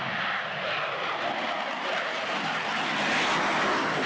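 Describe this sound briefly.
Piston engines of single-engine propeller airplanes running.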